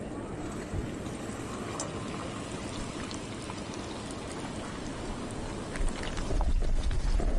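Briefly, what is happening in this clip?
Chicken wings deep-frying in a pot of oil, a steady sizzle with fine crackles, during the first, low-temperature fry of a double fry.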